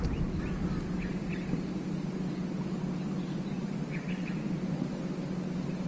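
Shimano Stradic FK 1000HG spinning reel: a sharp click as the bail closes at the start, then a steady low hum while the lure is reeled in, with faint scattered bird chirps.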